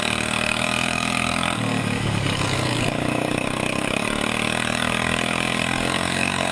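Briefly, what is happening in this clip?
Racing lawn mower's engine running hard at high revs.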